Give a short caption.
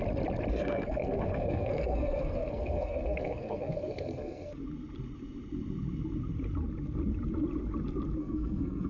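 Muffled underwater bubbling and rushing of scuba divers' exhaled regulator bubbles, heard through a waterproof camera housing.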